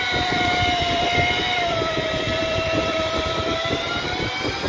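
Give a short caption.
Electric rotary polisher with a foam pad whining as it buffs polishing compound on car paint.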